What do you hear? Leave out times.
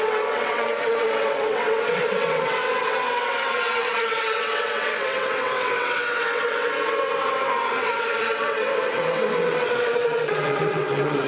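A pack of 600 cc supersport racing motorcycles running at high revs. Their engine notes overlap, rising and falling continuously as they accelerate and shift gears around the circuit.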